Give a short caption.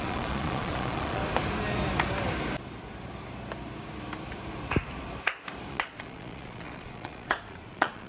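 Busy street noise with traffic, broken by scattered sharp clanks and knocks.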